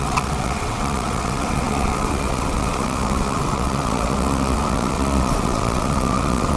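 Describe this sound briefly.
Steady car-cabin noise while driving at road speed: engine and tyre rumble with wind coming in through an open window.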